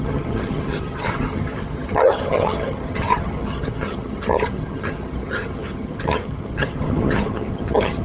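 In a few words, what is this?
dog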